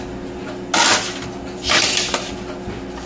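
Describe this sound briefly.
Aluminium loaf pans knocked and slid on a metal baking tray.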